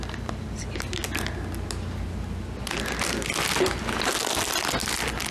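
A few faint clicks, then, about three seconds in, plastic packaging crinkling as baby-product samples are handled in a cardboard box.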